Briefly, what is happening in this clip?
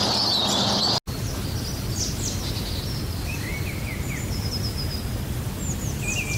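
Wild birds calling in forest: dense, rapidly repeated high chirps over a constant background hiss.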